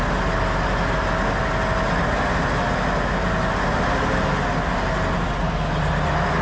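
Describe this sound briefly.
Bell B40B articulated haul truck's diesel engine idling steadily and loud, with a few short hisses over it.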